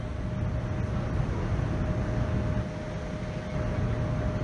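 Boeing 787-9 cabin noise in flight: a steady low rumble of the Rolls-Royce Trent 1000 engines and airflow, with a thin steady whine running over it.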